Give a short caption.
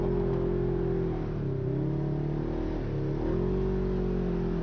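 UTV engine running steadily under throttle through soft sand, its pitch dipping and rising as the throttle eases and opens.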